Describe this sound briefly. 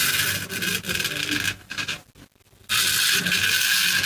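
Shavette straight razor scraping through lathered beard stubble in several faint strokes, in three runs with short pauses between them.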